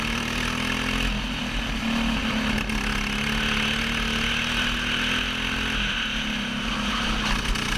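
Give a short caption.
Single-cylinder racing kart engine heard from onboard at full race pace.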